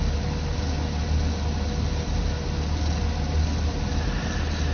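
Car engine and road noise heard from inside the cabin while driving: a steady low drone with a faint steady whine above it.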